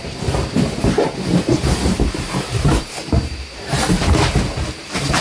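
Cardboard boxes being handled: a smaller box scraping and sliding out of a large cardboard shipping box, with rustling and several dull knocks.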